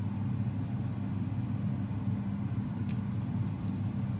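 A steady low hum, over the faint sizzle of dough dumplings frying in shallow oil, with one light click about three seconds in.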